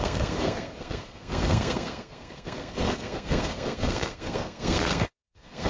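A fluffy dog tail rubbed against a binaural microphone's ear for tail ear cleaning: soft rustling strokes that swell and fade, with a brief cut to silence near the end.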